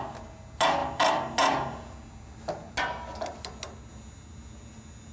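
Sharp metal-on-metal bangs, each ringing briefly: about five in the first three seconds, then a few lighter clicks. They come from a wrench, extension and cutaway socket being forced against a seized NOx sensor threaded into a diesel exhaust aftertreatment box.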